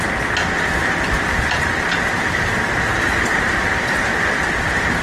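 A few sharp metallic clicks from a wrench tightening a power steering hose fitting onto its bronze sealing washer, over a steady background hiss.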